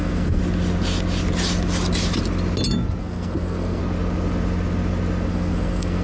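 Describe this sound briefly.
Fillet knife scraping along the skin of a sauger fillet in runs of quick strokes as the skin is cut away, over a steady low hum.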